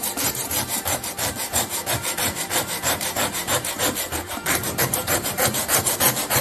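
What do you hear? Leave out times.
Sandpaper rubbed back and forth in rapid short strokes over the bare, corroded metal of a diecast model car body, a continuous scratchy rasping.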